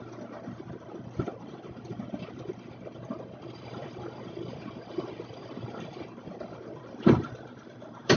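Bench drill press running and cutting through a flat metal bar, a steady motor hum with gritty cutting noise. Two loud knocks about a second apart near the end, then the running noise stops.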